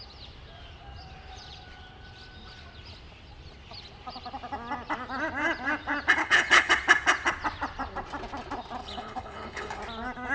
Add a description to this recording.
This is a recording of Corral, by morning in a quiet street. I used Sennheiser MS microphones (MKH8050 MKH30) and a Sound Devices 633.